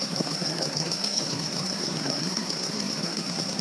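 Insects calling in a steady high-pitched chorus, a fast, even pulsing that does not let up, over soft low background noise.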